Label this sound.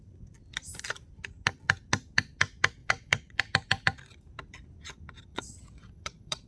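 bamboo cutting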